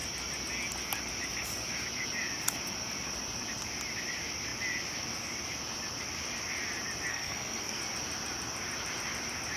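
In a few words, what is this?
crickets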